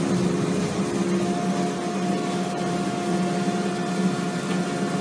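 Large excavator running, its engine and hydraulics giving a steady hum as the boom moves, with a steady higher tone coming in about one and a half seconds in.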